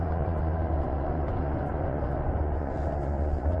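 Car engine running at low revs, heard from inside the cabin while driving, with a low steady hum whose tone shifts slightly about halfway through. The engine runs rough and keeps nearly stalling, which the driver blames on poor-quality 80-octane petrol.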